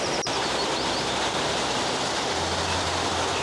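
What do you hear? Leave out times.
Rushing water of a small river waterfall: a loud, steady, even rush of falling water.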